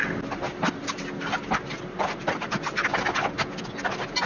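Eggs being cracked one after another into a stainless steel mixing bowl: a run of sharp, irregular taps and eggshell cracks.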